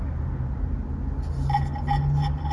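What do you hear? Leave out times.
Glass seed beads of a beaded geometric form clicking and rubbing softly as it is turned and flexed in the hands, over a steady low hum.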